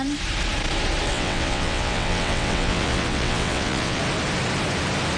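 SpaceX Falcon Heavy rocket at ignition and liftoff: a steady roar from its 27 Merlin engines sets in just under half a second in and holds without letting up.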